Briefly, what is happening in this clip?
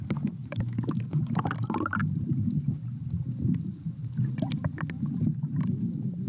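Muffled low rumble of seawater heard through a camera held just below the surface.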